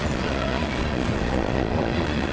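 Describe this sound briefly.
Loud, steady rolling noise of a manifest freight train's steel wheels on the rails as the cars pass close by.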